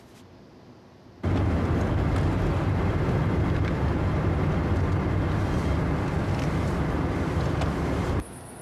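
Steady low rumble of a car driving, heard from inside the cabin. It starts abruptly about a second in and cuts off sharply about eight seconds in.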